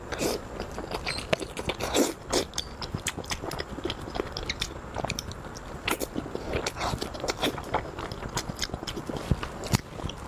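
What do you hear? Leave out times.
Close-miked mouth sounds of someone biting and chewing soft braised pork belly: a steady run of short smacks and clicks, a few louder ones scattered through.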